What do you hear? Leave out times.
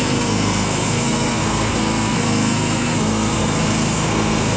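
Small engine of a karakat, a homemade off-road vehicle on huge low-pressure tyres, running steadily while it drives, heard close up from on board.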